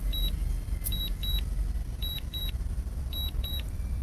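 Drone remote controller beeping an alarm: short high double beeps about once a second, over a low steady rumble. The alarm sounds as the drone is sent home because of heavy signal interference.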